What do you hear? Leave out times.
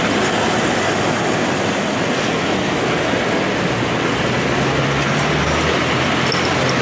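Busy street ambience: a steady hum of road traffic and running engines.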